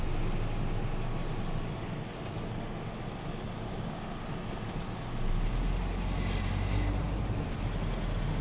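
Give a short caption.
Steady low rumble of a car driving slowly, road and engine noise heard from inside the cabin.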